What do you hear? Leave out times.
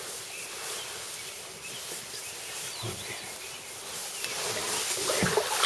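Canoe drifting quietly under a bridge.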